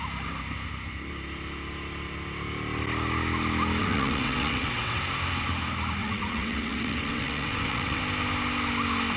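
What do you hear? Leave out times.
Aprilia Tuono's 60-degree V-twin engine under way, its revs climbing in several pulls and falling back between them as the rider works the throttle and gears. Wind rushes over the bike-mounted camera's microphone throughout.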